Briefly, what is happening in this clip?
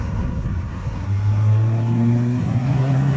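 Road traffic with steady tyre and engine noise.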